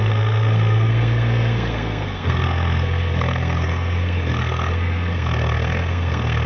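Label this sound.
tractor engine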